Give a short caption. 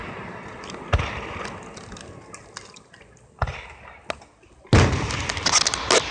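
Aerial fireworks exploding.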